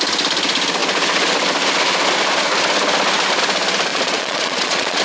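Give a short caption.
Gandini Chipper Energy 50-75 drum chipper running under load, chipping branches and logs fed by a grapple: a dense, continuous clatter of wood being cut, over a steady engine drone.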